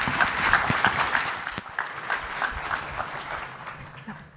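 Audience applauding at the end of a talk. It is loudest at first and dies away over the last couple of seconds.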